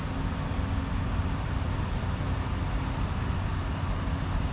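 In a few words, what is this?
ambient rumble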